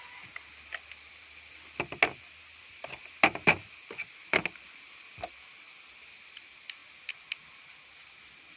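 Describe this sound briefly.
Irregular clicks and knocks of an airsoft rifle and a small 3D-printed plastic rail riser being handled on a table.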